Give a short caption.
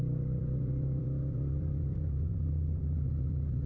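Yamaha MT-07's parallel-twin engine running under way, its pitch rising and falling with the throttle and dropping at gear changes several times.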